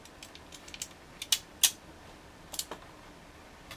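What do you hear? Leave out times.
A 2.5-inch laptop hard drive being worked out of and into a black plastic drive bracket by hand, giving an irregular scatter of sharp clicks and taps.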